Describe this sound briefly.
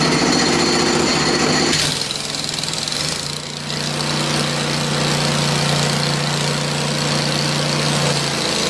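Hud-Son Oscar 36 portable bandsaw mill running steadily, its engine and band blade sawing soft maple, with a steady high whine over the engine note.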